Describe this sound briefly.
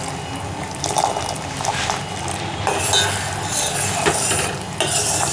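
Sugar syrup bubbling at the boil in a stainless steel pot.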